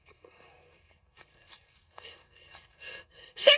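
Nearly quiet: faint handling and rustling sounds, with a few faint murmured voices in the second half.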